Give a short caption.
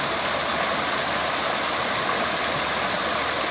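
Creek water rushing steadily over rocks in a shallow riffle. A low steady hum sits underneath for most of it.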